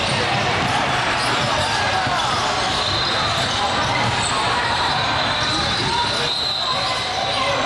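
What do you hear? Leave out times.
Live basketball game in an echoing gym: the ball bouncing on the hardwood court, with indistinct voices of players and spectators and several brief high squeaks.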